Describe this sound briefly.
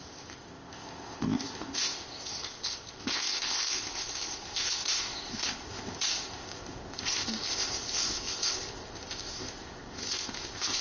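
Paper wrapping being torn and peeled off a plastic toy ball by hand, with irregular crinkling, tearing and sharp plastic clicks and knocks.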